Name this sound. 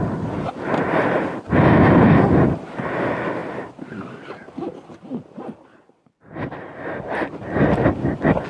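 breathing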